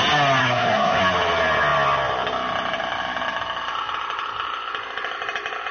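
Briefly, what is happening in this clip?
Small two-stroke engine of a China-made stand-up gas scooter, running through an expansion-chamber exhaust.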